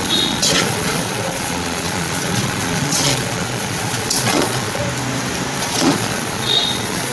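Cooked basmati rice and vegetables being stirred in a metal wok with a slotted metal spatula: a steady soft sizzle, with the spatula scraping against the pan about five times.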